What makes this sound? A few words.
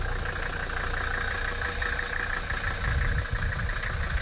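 diesel engine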